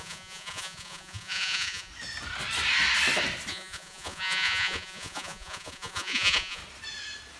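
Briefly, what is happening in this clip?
Lion cubs calling.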